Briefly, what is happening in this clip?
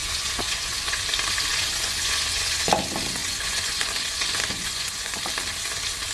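Onion wedges and garlic cloves sizzling as they fry in oil in a stainless steel pot, stirred with a wooden spoon that knocks against the pot now and then.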